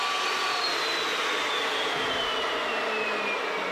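Evolution S380CPS dry-cut metal chop saw, its carbide-tipped blade freshly through 2-inch square steel tubing. About half a second in, the motor starts winding down: a whine that falls steadily in pitch as the blade coasts to a stop.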